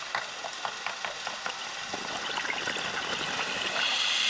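Scuba diver's breathing heard underwater: a scatter of bubble clicks and crackles, then a loud rush of exhaled bubbles from the regulator starting about four seconds in.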